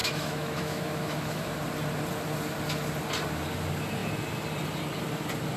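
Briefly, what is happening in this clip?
Steady hum of street traffic and engines.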